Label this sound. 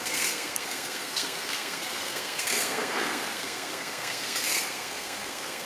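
rustling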